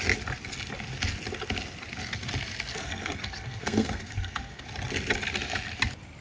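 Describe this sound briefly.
Hand food preparation: a knife cutting an onion against a wooden board and a hand-cranked metal meat grinder being turned, heard as irregular knocks and clicks with stretches of scraping noise.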